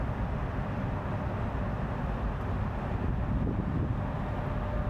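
Wind buffeting the microphone in a steady low rumble, over a faint constant hum.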